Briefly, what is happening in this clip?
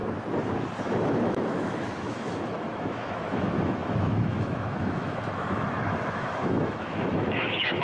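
Airbus A380's four jet engines: a high whine over a roar as the jet comes in on approach.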